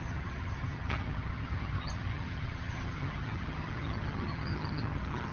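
Outdoor background sound: a steady low rumble with a faint haze over it. There is one faint click about half a second in and a couple of faint short high chirps later on.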